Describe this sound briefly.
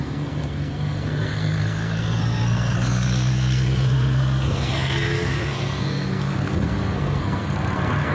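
A group of motorcycle engines running and moving off at low speed, with cars passing.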